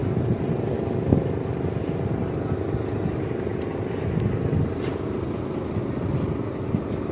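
Steady running of heavy diesel machinery aboard a cargo ship at berth: a low rumble under a constant hum, with a single sharp knock about a second in.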